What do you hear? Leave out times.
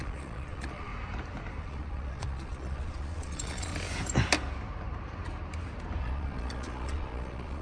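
Scattered small clicks and clinks of metal and plastic parts being worked loose by hand, over a steady low hum.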